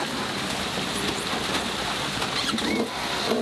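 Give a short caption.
Husqvarna enduro motorcycle engine revving in short bursts as the bike is forced up a rocky stream bed.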